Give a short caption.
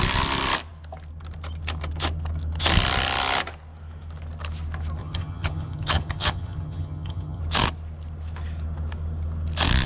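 Small clicks, rattles and scrapes of cable hardware being handled on an aerial strand, over a steady low hum.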